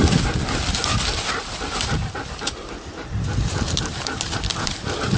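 A dog panting with its tongue out, with a few sharp clicks in the second half.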